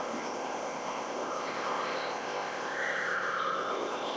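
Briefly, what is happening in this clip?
Hanshin 5500 series train's GTO-thyristor VVVF inverter and traction motors accelerating away from a standstill.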